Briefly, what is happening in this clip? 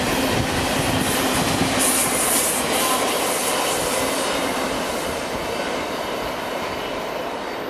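Double-stack container freight train rolling past close by: a steady rumble and clatter of wheels on rail, with high-pitched wheel squeal coming and going as the cars round the curve.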